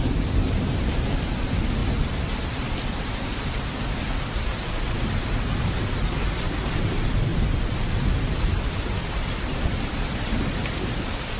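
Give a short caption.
Steady rushing-water noise.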